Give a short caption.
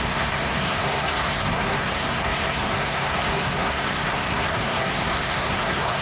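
Waterfall.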